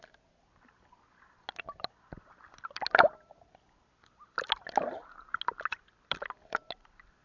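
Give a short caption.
Water sloshing and gurgling against a camera held at the sea's surface.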